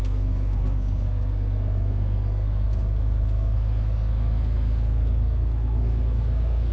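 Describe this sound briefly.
MAN TGX 470 truck's diesel engine and road noise heard from inside the cab while driving at a steady pace, a deep, even drone.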